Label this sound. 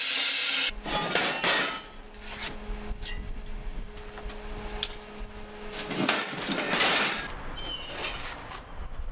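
plasma cutter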